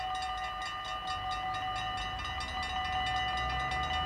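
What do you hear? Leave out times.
Dutch level-crossing warning bell ringing in a rapid, even rhythm while the crossing's lights flash and its barriers come down.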